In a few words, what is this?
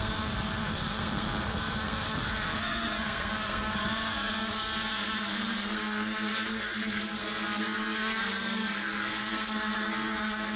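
quadcopter drone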